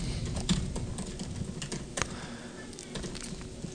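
Computer keyboard typing: faint, separate keystrokes coming at an uneven pace.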